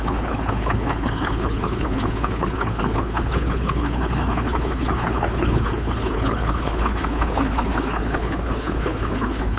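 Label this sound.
diesel engine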